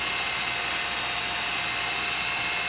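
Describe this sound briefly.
DeJur 750 film projector running at its lowest speed with the mechanism open: its brush motor hums and the gears, cogs and chain drives whir steadily.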